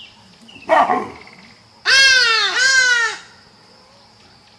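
Animal calls: a short call about a second in, then two loud yelping calls back to back, each falling in pitch and lasting well under a second.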